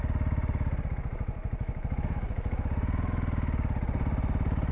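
Single-cylinder four-stroke dual-sport motorcycle engine running at low, steady throttle, its firing pulses even, with a brief waver in the note about two seconds in.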